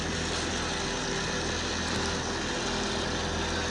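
Traxxas TRX4 1:10 scale RC crawler's electric motor and geared drivetrain running steadily under drive, with no rise or fall in pitch.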